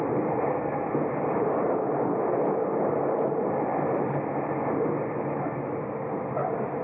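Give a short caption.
Steady running noise heard inside the passenger cabin of a JR Hokkaido Super Kamui limited express electric train at speed, with a faint steady hum.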